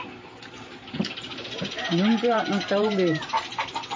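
Mouth sounds of eating crisp fried lumpia (spring rolls): crunchy bites and chewing clicks, with two wordless hummed sounds, rising then falling in pitch, about two seconds in.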